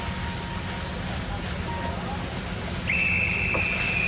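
Steady low rumble of wind and boat engine noise on open water. Near the end a high whistle sounds, one steady note held for over a second.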